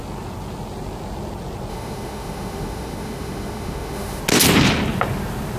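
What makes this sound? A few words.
rifle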